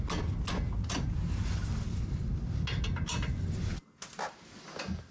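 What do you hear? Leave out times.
Wrenches and a car's custom exhaust muffler clanking and knocking as the exhaust is unbolted and taken down, in sharp, irregular metal knocks.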